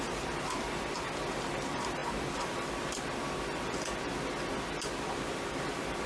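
A handful of sharp little metal clicks, spread a second or so apart, from a screwdriver working the small screws of a Honda CB650 carburetor's diaphragm top cover, over a faint steady hum.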